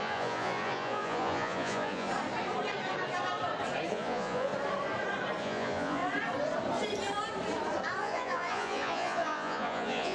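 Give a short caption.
Crowd chatter: many overlapping voices of a seated audience talking at once in a large hall.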